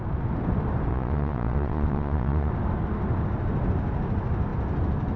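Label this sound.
bridge traffic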